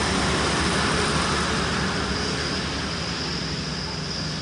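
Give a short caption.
A train passing.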